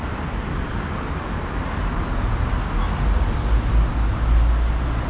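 Outdoor town ambience: wind rumbling on the microphone over a steady hiss of distant road traffic, the rumble growing stronger about halfway through.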